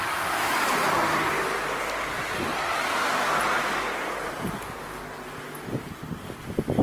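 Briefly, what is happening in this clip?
A small hatchback car driving past close by.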